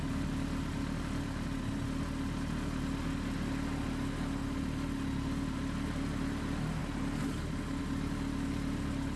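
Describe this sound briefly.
Kawasaki ZZR1400 (Ninja ZX-14R) inline-four idling steadily through a Yoshimura aftermarket exhaust.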